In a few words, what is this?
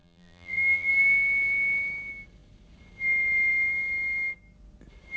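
whistle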